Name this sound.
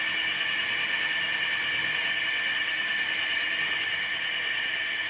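lathe cutting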